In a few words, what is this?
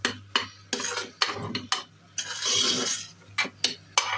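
spoon and pot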